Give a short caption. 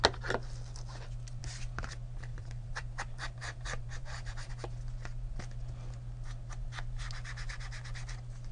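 Foam ink blending tool dabbed on an ink pad and rubbed along the edges of a paper journal card, a run of quick, irregular dabs and rubs.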